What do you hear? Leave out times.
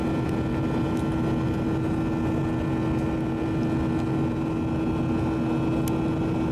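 Airliner cabin noise in flight: the wing-mounted jet engine's steady drone with a constant hum, heard from a window seat beside the engine.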